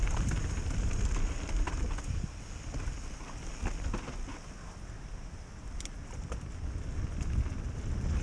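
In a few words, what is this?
mountain bike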